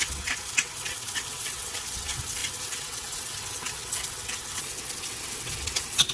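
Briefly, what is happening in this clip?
Eggs and tomatoes frying in oil in a pan, a steady sizzle with light crackling.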